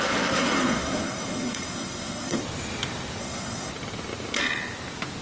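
Dell Inspiron 530 desktop's cooling fans running at full speed in a failed start, which the owner blames on the motherboard, then dying away within about a second as the power button is pressed. A few light clicks follow, with one sharp knock about two-thirds of the way through.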